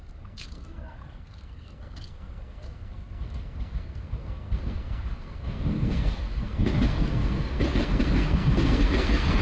西平社區, 苗栗縣苑裡鎮 - The train runs through
Next to the temple, The train runs through, bird sound